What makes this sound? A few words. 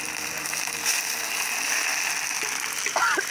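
frying food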